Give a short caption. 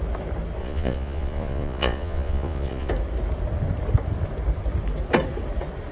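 Low rumble of wind on the microphone and tyres rolling over cracked asphalt during a slow ride, with scattered sharp clicks and knocks from the ride.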